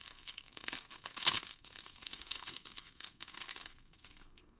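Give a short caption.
Foil trading-card pack being torn open and crinkled in the hands.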